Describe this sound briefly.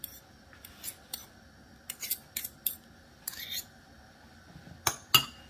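A metal fork scraping ricotta cheese off a metal spoon: a scatter of short, light scrapes and clicks of metal on metal.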